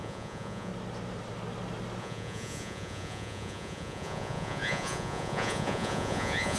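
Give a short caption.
Drewry diesel shunter running steadily as it comes slowly closer and passes.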